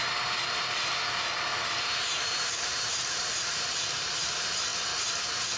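Cordless grease gun running steadily, its motor whining with a fast regular pulse of pump strokes, about three a second, as it pumps grease into a grease fitting on a truck's chassis.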